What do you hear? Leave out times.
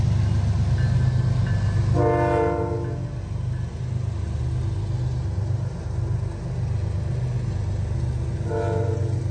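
CN diesel freight train running past with a steady low engine rumble, its air horn sounding a chord.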